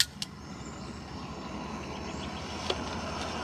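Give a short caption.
Small canister gas camping stove lit with a sharp click.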